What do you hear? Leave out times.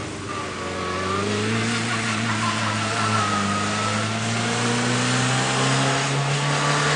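Vintage racing car engines running hard up the hill climb, their pitch rising under acceleration and dropping at gear changes and as each car goes by, one car after another.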